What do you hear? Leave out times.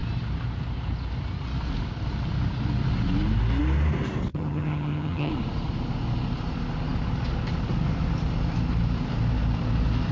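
Heavy diesel earthmoving machinery running steadily.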